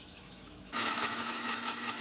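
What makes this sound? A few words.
mixer grinder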